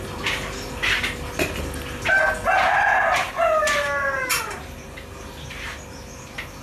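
A rooster crowing once: one crow of about two seconds that drops in pitch at the end. A few light knocks come before it.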